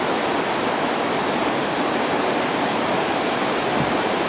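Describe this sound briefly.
Insects singing steadily in summer vegetation: a continuous high-pitched drone with an evenly pulsed chirp just below it, over a steady rushing noise. A few small clicks.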